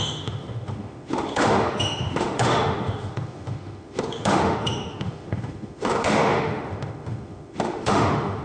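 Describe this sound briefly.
Squash rally on a glass show court: the ball cracks off the rackets and the walls at a fast, irregular pace, each hit echoing in the hall.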